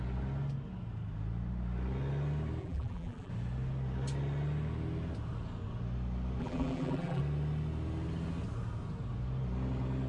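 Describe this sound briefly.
Caterpillar C15 diesel engine of a Kenworth semi truck pulling away and working up through the gears.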